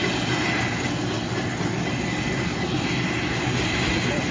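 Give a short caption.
Sikorsky S-70 Black Hawk helicopter starting up, rotors not yet turning: a steady high turbine whine over a constant rushing noise.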